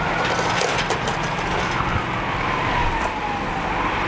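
Siren of an approaching emergency vehicle wailing, its pitch sliding slowly down and then rising again near the end, over the steady low drone of an engine. A few sharp knocks sound about half a second in.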